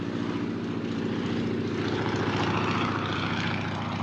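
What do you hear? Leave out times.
Boeing Stearman biplane's radial engine and propeller running steadily at low power while taxiing.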